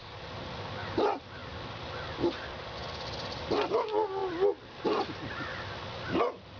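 Boxer dogs giving a few short barks, with one longer wavering whine about three and a half seconds in.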